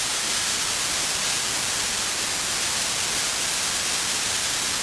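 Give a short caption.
Homemade turbocharger-based jet engine running loud, a jet roar with a high turbine whine.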